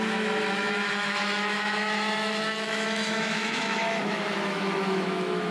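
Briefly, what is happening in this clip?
Several Mini Stock and Hornet four-cylinder race car engines running at speed together on the oval, their pitches rising and falling as the cars lap and pass.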